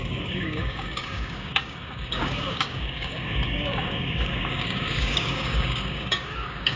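Takoyaki cooking in oil in a cast-iron takoyaki pan, a steady sizzle, with a few sharp clicks scattered through it.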